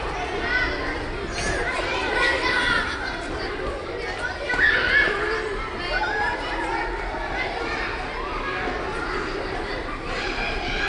Brussels, Rue de Lausanne, schoolyard